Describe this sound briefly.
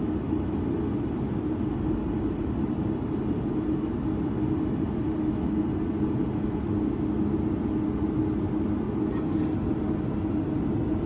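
Cabin noise of a Boeing 737-9 MAX with its CFM LEAP-1B engines running: a steady low hum over a constant rumble, heard from inside the cabin.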